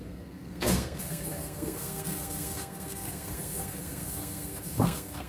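Sponge scrubbing a soapy stainless steel kitchen sink over a steady low hum, with two short, sharp noises, one about half a second in and one near the end.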